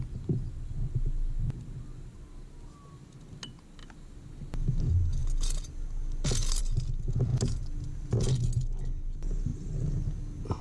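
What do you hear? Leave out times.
Handling noise from a large fish and fishing gear on a kayak: scattered knocks, rustles and light metallic clinks.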